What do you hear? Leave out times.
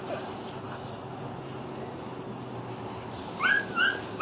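Dogs whining and yipping.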